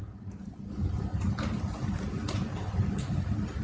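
Low, steady rumble of background room noise with a faint hum and no clear speech.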